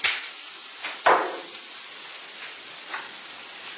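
Vegetables sautéing in butter in a frying pan with a faint steady sizzle. Two sharp knocks cut through it, one near the start and a louder one about a second later, each ringing briefly.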